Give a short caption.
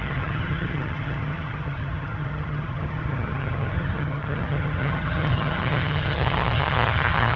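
Boeing 777 jet airliner on final approach with its gear down.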